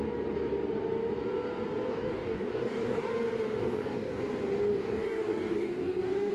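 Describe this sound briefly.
A pack of winged dirt-track sprint cars racing, their engines running together in one steady drone whose pitch wavers up and down.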